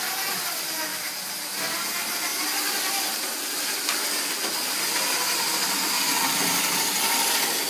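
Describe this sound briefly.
H0 model trains running on a layout: the small electric motors whir with a steady high whine while the wheels run over the track.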